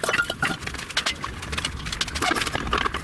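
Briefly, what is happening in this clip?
Irregular knocks and clicks of handling in a metal workshop, a few of them brief metallic clinks.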